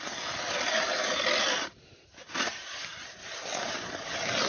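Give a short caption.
Hand ice auger boring down through snow and lake ice, its spiral blades giving a steady grinding scrape.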